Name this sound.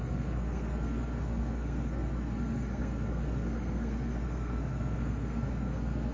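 machine hum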